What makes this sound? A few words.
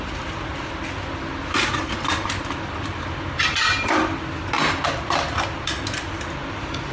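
kitchen utensils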